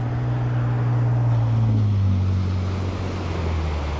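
A motor vehicle passing by, its steady low engine hum dropping in pitch about two seconds in as it goes past.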